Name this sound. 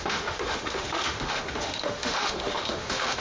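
motorcycle suspension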